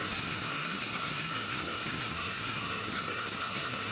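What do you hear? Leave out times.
Motorcycle engine running at road speed under steady, heavy wind and road noise.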